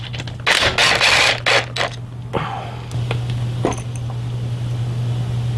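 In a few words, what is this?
impact driver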